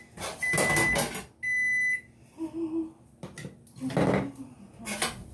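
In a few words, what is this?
microwave oven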